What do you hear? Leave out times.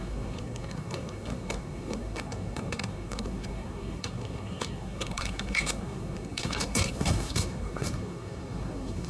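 Scissors snipping through a paper shipping label.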